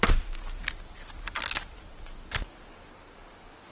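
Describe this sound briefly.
A hatchet chopping a birch branch laid across a stump.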